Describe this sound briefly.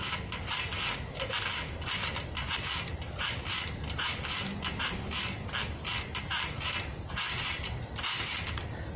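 Trampoline springs creaking over and over as someone bounces.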